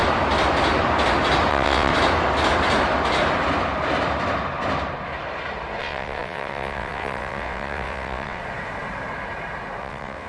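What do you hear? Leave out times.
Electric locomotive horn sounding as the train passes.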